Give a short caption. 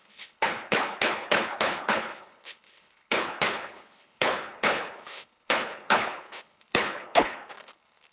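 Wooden mallet tapping out a dent in a Citroën DS trunk-lid panel.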